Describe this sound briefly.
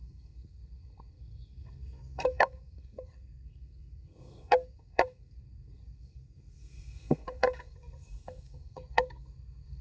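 Water buffalo grazing close up.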